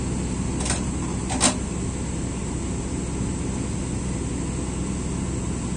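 Steady low drone of running machinery, with two sharp clicks about a second apart early on, the second a little louder.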